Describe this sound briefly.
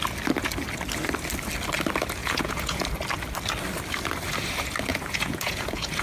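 Several pigs eating grain feed off the ground: a steady run of quick chewing and munching clicks.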